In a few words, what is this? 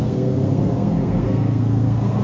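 car engine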